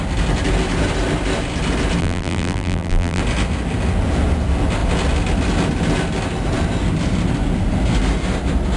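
Blackpool Centenary-class tram car 646 running along the track, heard from inside its saloon. A steady low rumble of wheels on rail comes with continual rattling and small clicks.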